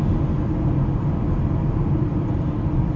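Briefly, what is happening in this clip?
Steady low road and engine noise heard inside a Mazda's cabin while cruising.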